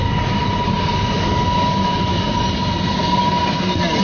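Steady rumble and rattle of a moving vehicle, heard from inside, with a thin steady whine held throughout.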